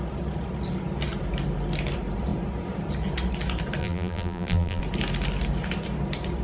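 Biting into and chewing a piece of sticky dried fish snack: irregular short, crisp crunches and clicks spread over several seconds.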